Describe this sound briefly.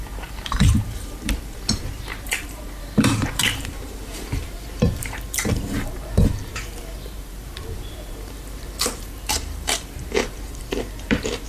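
Eating by hand: irregular clicks and smacks of chewing mouthfuls of rice and mutton curry, with fingers mixing rice and curry on a steel plate.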